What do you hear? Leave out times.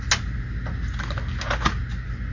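Small clicks and taps of hands handling a Raspberry Pi board, its cooler and small screws and standoffs.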